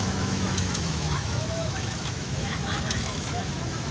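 Steady street noise from motorcycle engines running on a flooded road, with a low hum and faint voices in the background.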